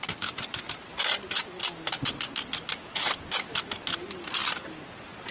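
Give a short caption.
Long metal charcoal tongs clicking and scraping while gathering ash and charcoal bits off a fire-pit sheet, in quick runs of sharp clicks with short pauses between them.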